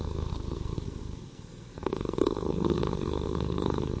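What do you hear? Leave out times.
Domestic cat purring continuously, the recording slowed down so the purr is deeper and slower than natural. It swells and ebbs with each breath.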